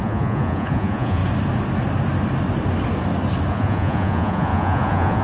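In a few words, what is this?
vehicle engine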